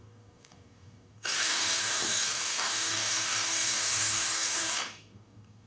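Handheld cordless power saw running at a steady speed for about three and a half seconds, starting about one and a half seconds in and winding down near the end.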